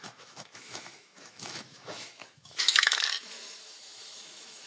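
Small metal ignition parts clicking lightly as they are handled, then a brief loud metallic clatter about three seconds in, as a metal part is set down or dropped on the workbench.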